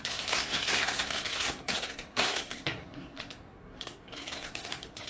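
Foil blind-box bag crinkling as it is handled and cut open with scissors, in several spells of rustling.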